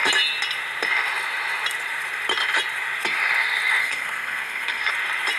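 HP 4905A ultrasonic translator playing the contact probe's down-converted ultrasound: a steady hiss with scattered scratchy clicks as the probe tip is moved along the copper coil joints of a nitrogen-charged AC coil being checked for leaks.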